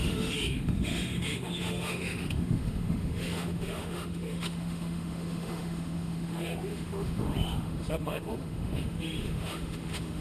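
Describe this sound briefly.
An engine hums steadily at one pitch over a low rumble of wind on the microphone, with faint, indistinct voices in the background.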